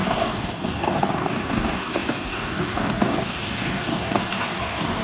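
Battery-powered ride-on toy car driving along asphalt: its small electric motor running steadily and its hard plastic wheels rolling over the pavement.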